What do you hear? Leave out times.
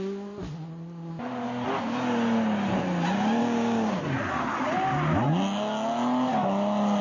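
Rally cars on an asphalt stage at full throttle. First, one car's engine is held high and rises through a gear change.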